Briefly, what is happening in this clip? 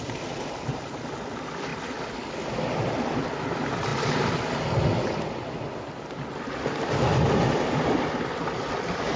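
Waves washing on a rocky shore.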